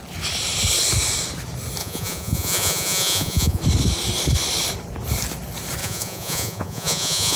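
A person breathing close to a phone's microphone while walking, soft breaths every couple of seconds, with a few low knocks of the phone being handled about halfway through.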